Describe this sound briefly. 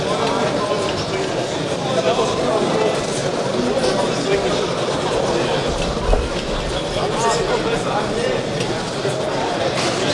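Crowd murmur and scattered voices in a sports hall, steady and moderate in level.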